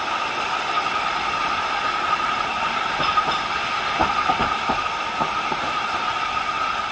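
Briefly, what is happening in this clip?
Steady noise of an Isle of Man Railway steam train.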